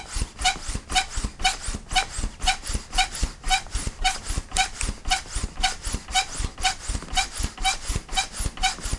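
Pogo stick bouncing on pavement, about two bounces a second, each a thud with a short metallic ping from the coil spring. The bouncing stops just before the end.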